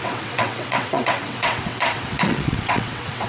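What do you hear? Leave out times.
Hand screwdriver driving the screws of a recessed carrying handle into a speaker cabinet.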